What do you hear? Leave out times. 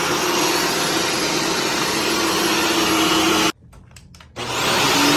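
Shark Stratos upright vacuum cleaner running over carpet: a steady whir of motor and brushroll with a humming tone.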